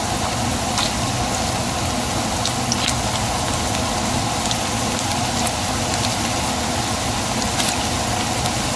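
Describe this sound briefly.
Lentil fritters (dal bora) deep-frying in hot oil: a steady sizzle with scattered small pops and crackles.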